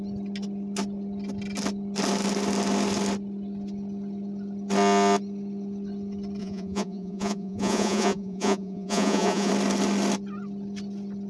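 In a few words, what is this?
arc welder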